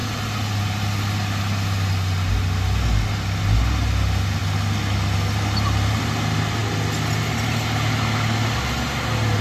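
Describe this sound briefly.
Komatsu crawler bulldozer's diesel engine running steadily with a low drone as the dozer pushes soil with its blade.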